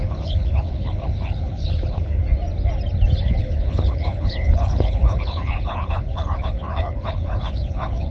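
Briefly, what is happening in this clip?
A large flamingo flock honking and chattering: a continuous, overlapping mass of short goose-like calls with no pause.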